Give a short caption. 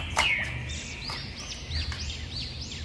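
Hard plastic parts of a toy robot figure clicking, tapping and knocking as it is handled and its parts are fitted, in a scatter of short clicks. Birds chirp in the background in several bursts of calls.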